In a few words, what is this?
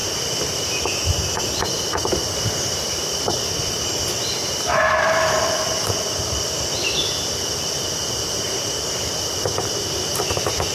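barking deer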